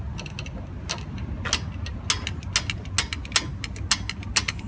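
Irregular sharp metallic clicks and ticks of hand tools working on the vacuum pump fittings of a Cessna 172M's engine. The clicks come more often from about halfway through.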